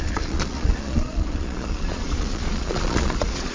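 Specialized Stumpjumper Evo Pro mountain bike ridden along a dirt trail: a steady low rumble of wind and tyre noise, with scattered sharp clicks and knocks from the bike rattling over the ground.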